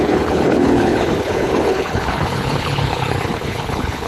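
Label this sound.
motorcycle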